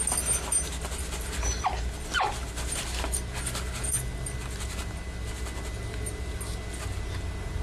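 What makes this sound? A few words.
plastic bag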